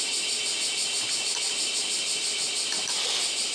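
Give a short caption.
Cicadas singing in a steady chorus with a fast, even pulse, with a few faint light clicks as a nut on a model car's damper is worked off by hand.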